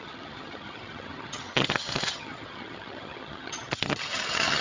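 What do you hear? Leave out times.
Electric welding arc on stainless-steel bed-frame tubing.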